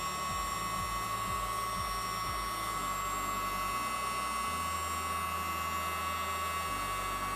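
Hot-air gun running steadily: the rush of blown air with a steady high whine from its fan motor.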